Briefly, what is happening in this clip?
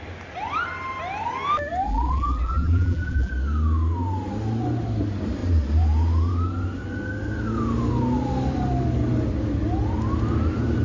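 Ambulance siren wailing over a vehicle engine's steady drone.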